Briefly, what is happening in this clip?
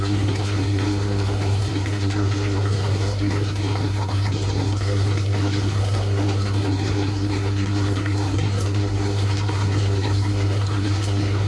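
Aquarium filter running: a steady low hum with water trickling and splashing into the tank.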